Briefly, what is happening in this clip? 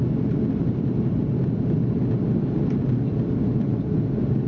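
Steady cabin noise inside an Airbus A330-343 in flight: a low, even rumble from its Rolls-Royce Trent 700 engines and the air rushing past the fuselage, heard from a window seat by the wing.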